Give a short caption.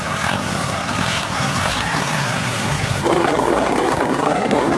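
Farm tractor engine running steadily while pulling a plough.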